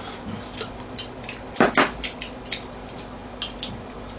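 Chopsticks clicking and clacking against a dish during eating: a scattered string of sharp clicks, the loudest pair close together about one and a half seconds in.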